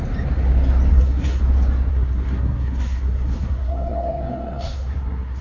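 Road traffic: a heavy vehicle passing close by, its low engine rumble swelling about half a second in and fading away near the end, with a short high tone about three and a half seconds in.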